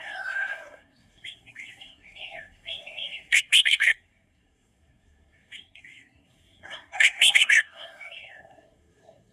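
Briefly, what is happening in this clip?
Red-whiskered bulbul singing.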